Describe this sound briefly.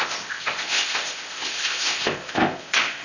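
Irregular knocks, clicks and clatter of hands and utensils at work in food preparation, with several sharper knocks standing out.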